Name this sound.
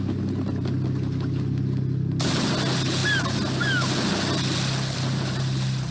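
ocean surf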